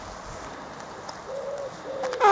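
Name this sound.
pigeon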